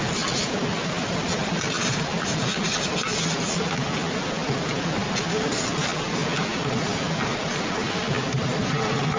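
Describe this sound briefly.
A square of origami paper being folded and creased by hand: scattered crinkles, scratches and light clicks as fingers press and slide along the folds.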